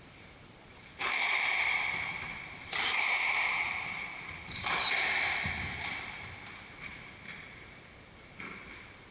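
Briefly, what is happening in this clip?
Squash rally.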